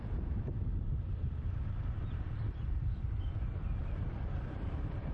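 Motor scooter riding along a road: steady roar of wind buffeting the microphone, with the scooter's engine and tyre noise underneath.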